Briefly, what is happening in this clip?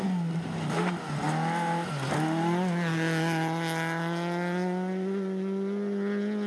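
Rally car engines running at high revs, their pitch repeatedly dropping and climbing again with gear changes and lifts off the throttle.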